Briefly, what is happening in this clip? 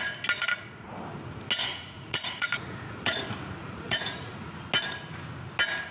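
Hammer striking a square iron bar held in a steel bending jig.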